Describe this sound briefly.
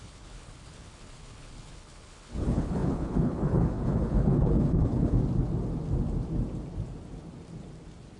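Thunderstorm: steady rain with rolling thunder.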